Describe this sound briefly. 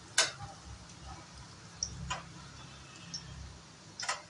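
Metal spatula clicking and tapping against a non-stick frying pan while dal vadas are turned and laid into shallow oil: about a dozen irregular sharp taps.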